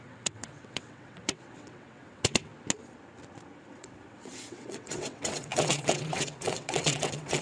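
Honda motorcycle front forks being pumped up and down under a rider's weight. There are a few sharp clicks early on, then a rapid run of light clicks and rattles from about four and a half seconds in. The rebuilt shocks make no knocking; the slight rattle is from a loose handlebar.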